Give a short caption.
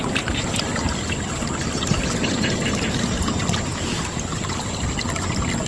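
Water trickling and running steadily into a shallow mud-walled pool, with soft wet pats and squelches as hands smooth the wet mud wall of a fish trap.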